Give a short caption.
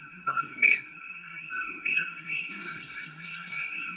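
A dense, continuous chorus of small chirping calls from wild animals, with many overlapping callers.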